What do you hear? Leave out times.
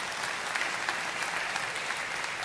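Audience applauding a choir's finished piece.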